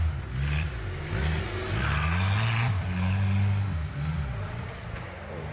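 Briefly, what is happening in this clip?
Off-road competition vehicle's engine revving up and down over and over.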